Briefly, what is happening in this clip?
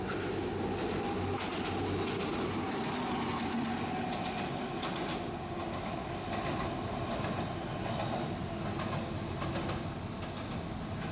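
A train running on the line past the station platform: a steady rumble.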